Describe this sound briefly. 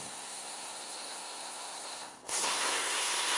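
A 40-amp plasma cutter cutting through three stacked 1/8-inch steel plates at once, with the loud, steady hiss of the arc and air jet.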